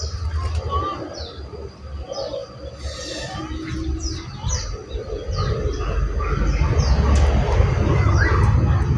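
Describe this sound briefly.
Small songbirds chirping over and over in short, high calls, with lower calls from a chicken or rooster in the background.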